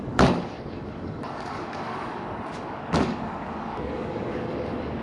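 BMX bike landing on concrete after bunny hops: three sharp impacts, the first just under half a second in, the next about three seconds in and the last at the very end, over a steady background rush.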